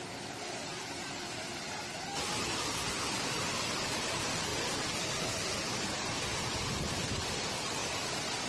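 Steady rushing noise that jumps suddenly louder and brighter about two seconds in, with a brief low rumble about seven seconds in.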